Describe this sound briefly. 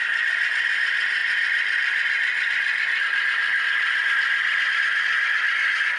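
HO-scale model freight train rolling past.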